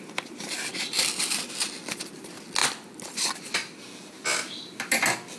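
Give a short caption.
Cardboard box of an Apple power adapter being opened: irregular scraping, rustling and tearing of the lid and its seal.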